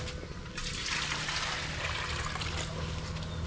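Water trickling, a steady watery hiss that grows stronger about half a second in.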